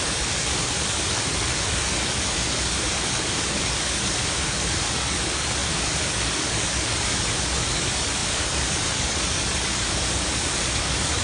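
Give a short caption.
Steady, unbroken rush of a waterfall spilling into a pond.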